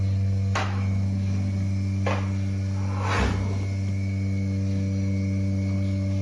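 Milking machine running with a steady low hum while the clusters milk the cows. Three short clicks or knocks sound over it in the first half.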